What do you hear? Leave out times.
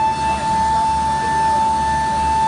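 WIDIA VSM890 shoulder milling cutter milling an aluminium plate on a CNC machining centre, giving a loud, steady high-pitched whine that holds one pitch throughout.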